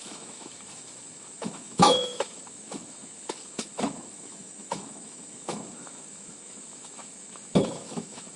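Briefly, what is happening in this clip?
Oil palm fruit bunches being heaved with a metal spike into a pickup truck's bed: scattered thuds and knocks.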